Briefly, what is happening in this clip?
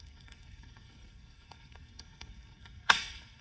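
Open wood fire crackling.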